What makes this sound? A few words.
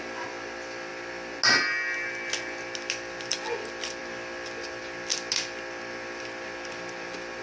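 mixing bowl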